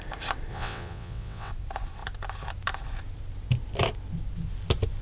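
Small round plastic bead pots being picked up and set down on a tabletop: a scatter of light plastic clicks and soft scrapes, with a couple of sharper clicks near the end.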